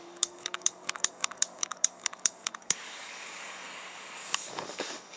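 Lighter being clicked rapidly about a dozen times to light a firecracker fuse, then a steady hiss as the flame burns, with a short scrape near the end.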